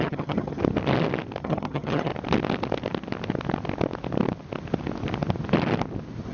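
Gusty wind buffeting the microphone in uneven surges, over the rush of churning glacier-lagoon water.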